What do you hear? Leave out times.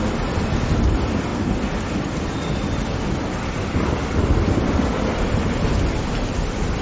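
Steady heavy rain falling through leafy trees.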